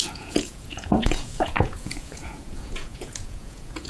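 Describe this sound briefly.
Close-miked eating of a chocolate cookie choux: the crisp cookie crust crunches loudly under bites and chewing.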